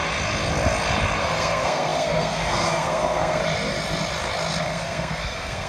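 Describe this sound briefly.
Four-engine Airbus A340's jet engines running at taxi power as the airliner taxies and turns: a steady whine over a rumble.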